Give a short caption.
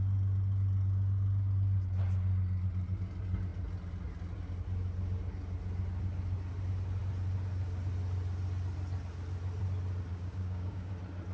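1975 Chevrolet P30 step-van's gasoline engine idling with a steady low hum.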